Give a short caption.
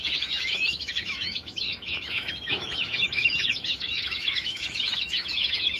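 Small songbirds chirping and twittering without a break, many high calls overlapping one another.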